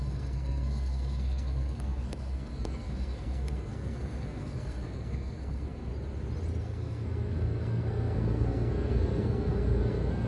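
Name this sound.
outboard motor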